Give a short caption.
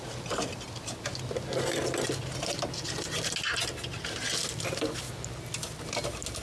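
Hands working plastic fittings and wiring inside a pool heater's open cabinet: irregular light clicks, taps and scrapes over a faint steady low hum.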